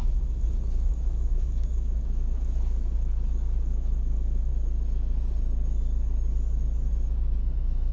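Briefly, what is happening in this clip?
Car driving slowly over a rough dirt forest track, heard from inside the cabin: a steady low rumble of engine and tyres.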